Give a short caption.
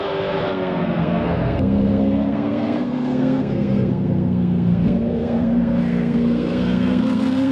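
Sports sedan race cars' V8 engines at racing speed, two or more cars close together. The pitch climbs through the gears and drops again on lifts and downshifts, several times over.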